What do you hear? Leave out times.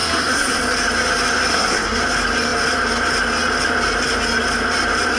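Zetor 7340 tractor's four-cylinder turbo diesel engine running steadily as the tractor drives along, heard from inside the cab.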